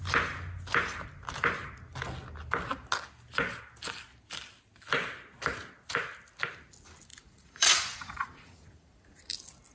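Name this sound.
knife chopping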